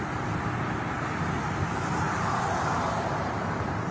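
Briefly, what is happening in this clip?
Steady road noise of a car driving at speed, a constant rush of tyres and engine with no distinct impact.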